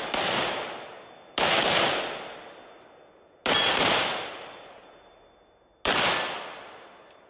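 Six pistol shots at an uneven pace, two of them in quick pairs, each sharp crack trailing off in a long echo.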